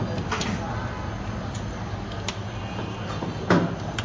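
Quail eggs being cracked one after another on the edge of a steel bowl: a sharp click of shell about every second, five or so in all, over a steady low hum.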